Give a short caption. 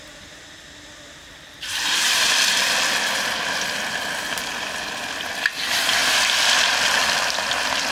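Pork deep-frying in hot oil in a wok: a steady sizzle dotted with small crackles and pops.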